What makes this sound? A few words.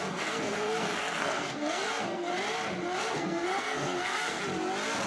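drift car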